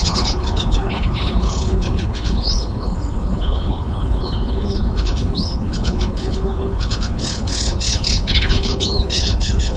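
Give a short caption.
A chorus of wild songbirds chirping and trilling throughout.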